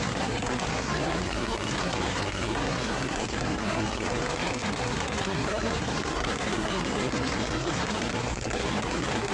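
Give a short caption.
Torrential rain drumming on a moving car's roof and windshield together with tyre hiss on the flooded road, heard from inside the cabin as a loud, steady noise.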